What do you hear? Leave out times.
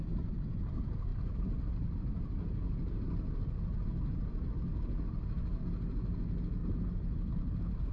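Heavy railway locomotive running steadily: a loud, constant low drone with a steady hum.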